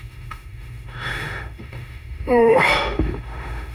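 A man's breathing: a soft breath out about a second in, then a short, louder voiced sigh that falls in pitch near the middle, the effort sounds of pulling on a heavy crocheted cardigan.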